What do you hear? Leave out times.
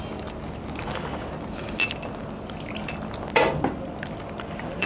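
Metal spoon and aluminium pot clinking as curry gravy is poured and scraped out over steel plates: a few sharp clinks over a soft background.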